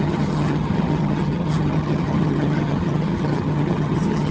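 Cabin noise of a Boeing 737-800 taxiing: its CFM56-7B engines at taxi power give a steady hum with a constant low tone over a rumble.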